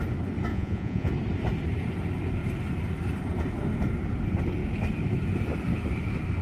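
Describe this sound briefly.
West Coast Railways charter train's passenger coaches rolling past close by: a steady rumble of wheels on the rails with a faint clickety-clack.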